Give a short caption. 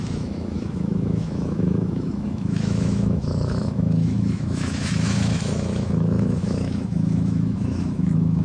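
Domestic cat purring steadily, with brief rustles now and then.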